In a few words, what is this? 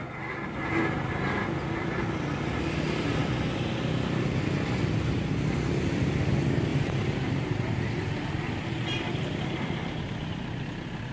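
crossing siren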